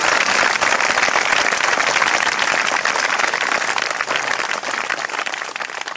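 Audience applauding, a dense patter of many hands clapping that fades out over the last couple of seconds.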